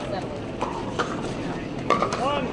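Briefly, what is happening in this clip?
Pickleball rallies: repeated sharp pops of paddles hitting the plastic ball, here and on neighbouring courts, over background voices talking.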